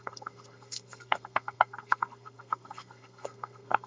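Stirring stick clicking and scraping against the inside of a small plastic cup as colour is stirred into mixed resin: a run of quiet, irregular ticks, several a second.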